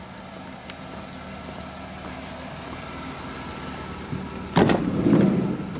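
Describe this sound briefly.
1998 Plymouth Voyager minivan idling steadily.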